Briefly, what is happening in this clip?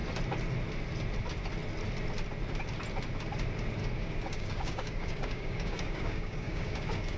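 John Deere 410R self-propelled sprayer running steadily as it drives through the field: a constant low engine rumble with many small ticks and rattles.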